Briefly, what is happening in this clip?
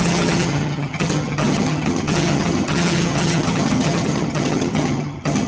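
Aerial firework shells bursting in a rapid, dense barrage.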